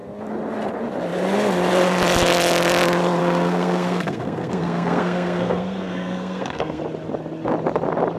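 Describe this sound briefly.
Rally car approaching and passing at speed on a gravel stage.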